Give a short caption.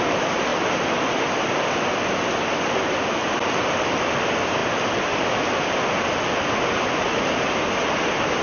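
Heavy rain pouring down steadily, splashing onto a waterlogged road.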